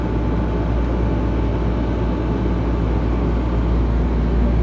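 Steady low hum and hiss of room background noise, with no distinct event.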